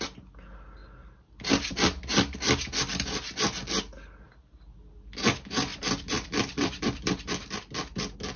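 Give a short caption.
A thin inking tool scratching quick strokes across drawing paper, in three bursts of rapid scratches with short pauses between.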